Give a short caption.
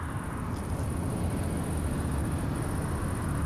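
Jet airliner engines running.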